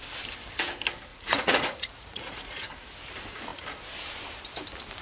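Wood fire crackling, with scattered sharp snaps and pops from the burning logs. About a second in there is a louder rustling clatter as the logs are shifted with fire tongs.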